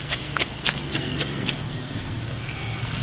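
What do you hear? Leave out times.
Water spraying from a handheld shower head onto hair over a salon wash basin, a steady hiss with many small splashes and drips.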